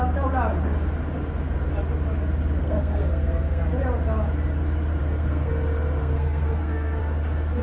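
A steady low mechanical hum, like an engine or motor running, with a few short voiced calls over it, one just after the start and another group around the middle.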